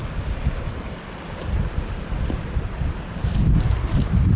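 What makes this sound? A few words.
wind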